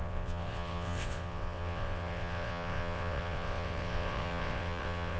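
Freight train cars rolling away along the track: a steady low rumble with a faint steady whine over it, and a few sharp clicks in the first second and a half.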